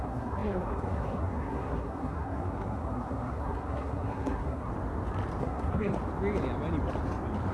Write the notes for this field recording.
The Drive Moor Crescent Moor Road South Rectory Road, The stillness of winter allotments, cold, wet, shades of brown, Passer-by chatter